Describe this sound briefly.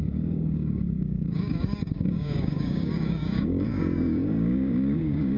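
Kawasaki KX250F four-stroke single-cylinder motocross engine under hard riding, its pitch rising and falling over and over as the rider accelerates, shifts and rolls off for corners.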